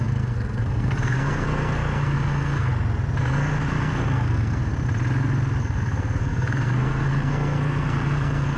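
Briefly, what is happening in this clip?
ATV engine running while being ridden on a dirt trail.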